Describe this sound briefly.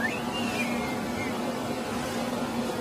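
Steady low hum of a hospital room.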